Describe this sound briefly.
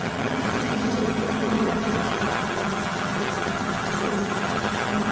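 Recovery truck's engine idling steadily while its hydraulic HIAB crane lifts a car.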